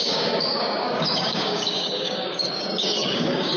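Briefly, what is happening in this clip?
Indoor basketball game sounds: sneakers squeaking sharply on the court again and again, and a basketball bouncing a few times with sharp thuds, over a low murmur of players' voices in a large hall.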